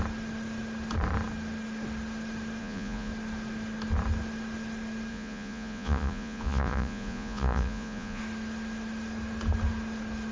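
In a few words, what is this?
computer mouse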